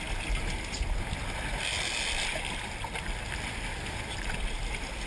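Sea water sloshing against a small boat's hull, with wind rumbling on the microphone; a brief louder splash about two seconds in.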